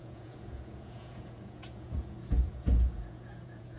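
Dull thumps of the glass doors of a Snyder ICU oxygen cage being pushed shut, a few of them about two to three seconds in, the two loudest close together. A steady low hum runs underneath.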